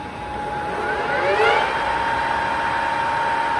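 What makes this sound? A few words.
lathe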